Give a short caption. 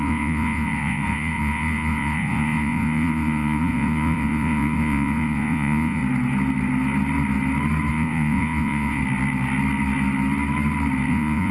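Electric motors and propellers of an FPV tricopter, heard from its onboard camera, running as a steady, loud whine.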